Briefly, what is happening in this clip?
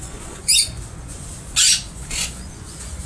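Ringneck parakeets calling.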